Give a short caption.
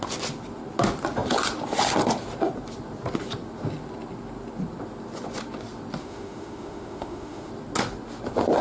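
Packaging being handled: plastic wrap crinkling and paper and card rustling as a booklet and leaflets are handled, in irregular bursts with quiet gaps between.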